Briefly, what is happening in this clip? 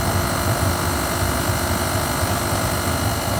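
Small 100-volt diesel gun-type burner running at full flame with its air turned up: the blower fan and the fire make a steady rushing hum.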